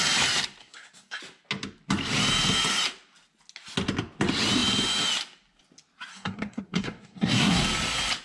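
Cordless drill with a socket spinning bolts out of the underside of a car's front bumper air dam, in four separate runs of about a second each with a steady whine. Light clicks of the tool and bolts come between the runs.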